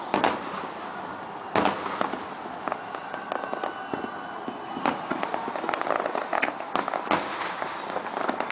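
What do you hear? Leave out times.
Aerial fireworks display: a steady run of bangs from bursting shells over dense crackling.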